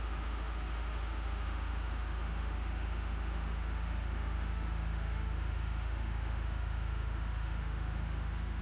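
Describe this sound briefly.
Diesel engine of a single-drum road roller running close by, a steady low rumble that slowly fades as the roller moves away.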